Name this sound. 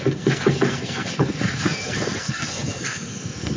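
trowel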